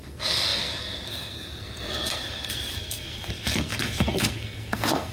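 A deck of oracle cards being handled and shuffled by hand: a soft rush about half a second in, then a cluster of sharp card taps and slaps in the second half.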